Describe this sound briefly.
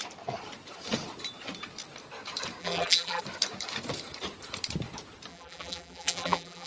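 Two dogs play-wrestling: scuffling, with paws and claws clicking on deck boards.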